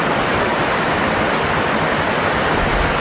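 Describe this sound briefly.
Shallow creek water rushing steadily over rocks, an even hiss.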